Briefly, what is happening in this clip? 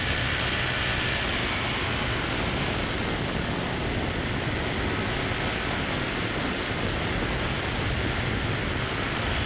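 Steady rushing noise of propellers and wind in flight.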